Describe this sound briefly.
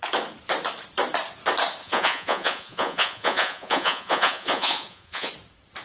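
Table tennis rally.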